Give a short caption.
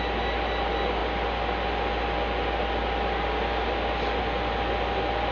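Computer cooling fans, including the Sapphire RX 570 graphics card's single fan, running steadily as the test rig boots: a constant rushing noise with one steady tone through it and a low hum underneath.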